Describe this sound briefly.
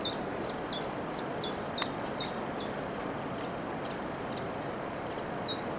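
Common chiffchaff singing.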